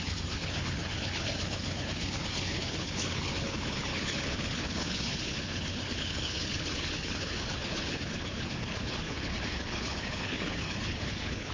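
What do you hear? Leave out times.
A long freight train rolling past at steady speed.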